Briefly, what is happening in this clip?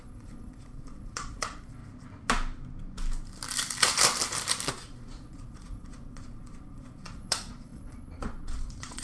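Hockey card pack wrappers crinkling and tearing as packs are opened by hand, in three bursts of rustling.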